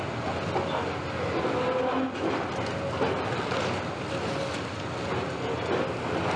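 Caterpillar 329E excavator running steadily under load as its demolition grapple crushes and pulls at a reinforced concrete roof edge, with irregular crunches and clatter of breaking concrete and falling rubble.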